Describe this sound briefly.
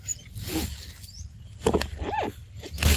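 Grass and leaves rustling and crunching in short scuffs as the monkeys shift about and are handed food.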